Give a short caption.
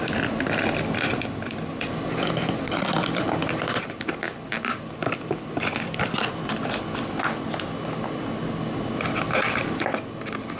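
Printed cardstock parts being folded, creased and slotted together by hand: irregular crinkling and rubbing with small sharp clicks and taps, easing off briefly now and then.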